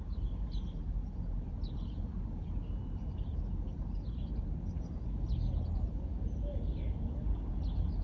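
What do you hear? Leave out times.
Small birds chirping over and over, short high chirps coming irregularly throughout, over a steady low rumble.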